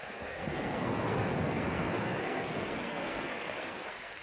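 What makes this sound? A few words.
ocean waves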